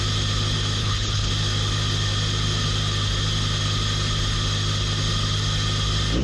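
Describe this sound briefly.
2004 Honda Accord's 2.4-litre DOHC four-cylinder, fitted with a short ram cone-filter intake, starting and settling into a steady idle.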